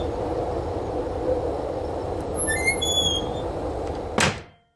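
Soft steady background ambience with two short bursts of high chirping about three seconds apart. A sharp click comes near the end, then the sound cuts off to silence.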